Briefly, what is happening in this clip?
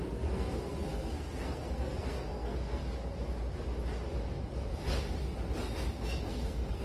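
Running noise heard inside a Hankyu Takarazuka Line train car: a steady low rumble of wheels on rail.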